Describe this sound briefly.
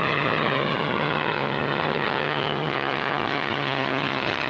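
A formation of an A-10C Thunderbolt II, an F-35A and a piston-engined propeller warbird flies past, a mix of jet roar, a propeller engine's steady drone and a thin high whine.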